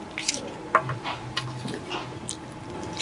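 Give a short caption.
Cats licking and chewing at a glass surface: irregular small wet clicks and smacks.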